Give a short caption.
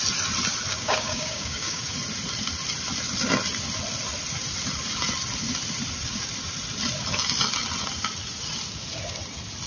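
Steaks sizzling on a charcoal kettle grill, with a few sharp pops and crackles along the way.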